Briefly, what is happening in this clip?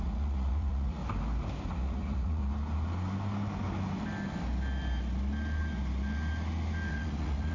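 A heavy vehicle's engine running, its low drone shifting in pitch.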